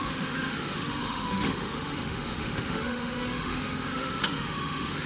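JCB 3DX backhoe loader's diesel engine running under load while the backhoe arm works, with a hydraulic whine that rises and falls. Two short knocks, about one and a half seconds in and near the end, as the bucket swings and dumps soil.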